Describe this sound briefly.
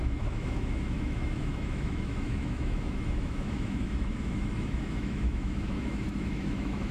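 Cabin noise of a Boeing 777 on its landing roll: the jet engines and rushing air make a steady, loud rumble, with a thin high whine held throughout.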